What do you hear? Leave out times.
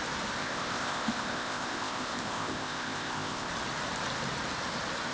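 Steady rushing noise of fast-flowing floodwater, swollen by heavy rain, running through trees and over flooded ground.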